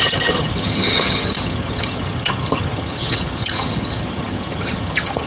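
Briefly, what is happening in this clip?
A person chewing and biting food.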